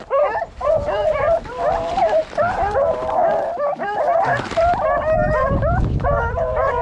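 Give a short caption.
Rabbit-hunting dogs barking and yipping in quick, overlapping calls.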